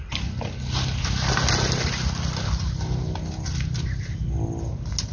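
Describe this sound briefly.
Dry brush rustling.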